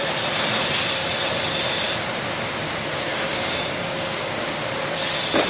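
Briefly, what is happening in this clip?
McDonough band headrig and carriage sawing a log: a steady machine hum.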